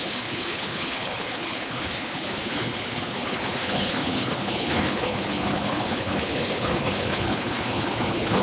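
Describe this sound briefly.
Industrial food-processing machinery running under test: chocolate coating pans, melting tanks and a chiller giving a steady whir with a low hum.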